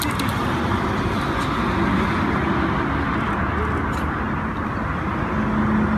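Steady outdoor background noise, a low rumble and hiss, with a few faint clicks about half a second in.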